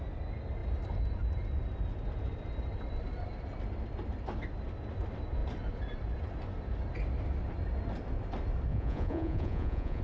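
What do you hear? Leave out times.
Class 73 electro-diesel locomotives and tank wagons rolling slowly through a yard: a steady low engine-and-wheel rumble.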